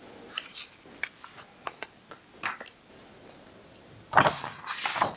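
Sheets of paper being handled and moved: a few light ticks, then about a second of paper rustling near the end.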